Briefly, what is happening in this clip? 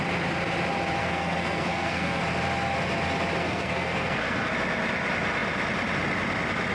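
Diesel engine of a John Deere row-crop tractor running steadily while it moves a large planter at low speed.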